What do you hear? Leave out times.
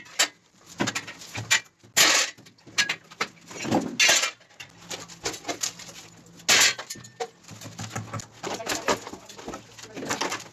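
Irregular metallic clanks, knocks and scrapes as the clips and ties holding wall formwork panels are struck and pulled off.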